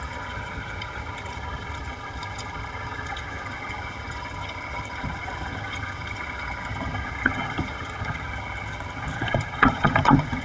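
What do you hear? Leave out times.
Underwater ambient noise picked up by a submerged camera: a steady hiss with scattered clicks.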